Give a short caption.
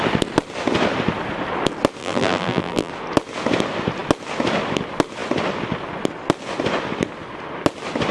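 A 49-shot, 30 mm consumer fireworks battery (Piromax PXB3625 'Pegasus' cake) firing its shots in a steady run.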